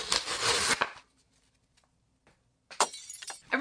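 Brown paper mailer package torn open by hand, a noisy rip for about the first second, then a few small clicks and rustles of handling near the end.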